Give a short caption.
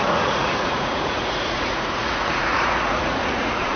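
Steady din of sugar-factory machinery.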